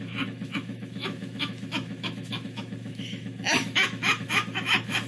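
A woman laughing in short, breathy pulses, softly at first and breaking into louder laughter about three and a half seconds in.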